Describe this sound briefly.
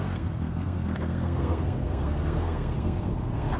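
Motorcycle engine running under a rider's throttle, its pitch rising and falling as the bike rides through streets and a narrow alley, recorded on an on-bike camera with a steady rush of wind and road noise.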